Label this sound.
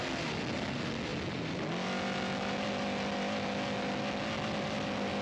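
race truck engine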